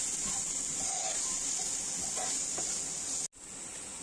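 Chopped onions and green chillies sizzling in oil in a nonstick frying pan, stirred with a wooden spatula: a steady hiss with light scraping. The sound breaks off briefly about three and a half seconds in, then the sizzle resumes more quietly.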